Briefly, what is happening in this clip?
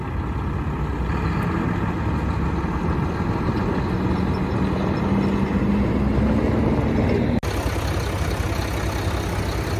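Mack CXU613 truck tractor's diesel engine running at idle, a steady low rumble.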